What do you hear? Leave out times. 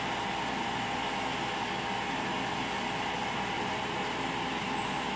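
CNC router spindle cutting an aluminium composite (e-panel) sheet, with the dust-extraction vacuum running through the spindle's dust shoe: a steady machine noise.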